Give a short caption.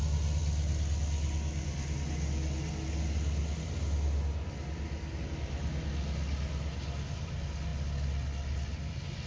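Two diesel-electric locomotives working in tandem pass close by, their engines running with a deep, steady hum.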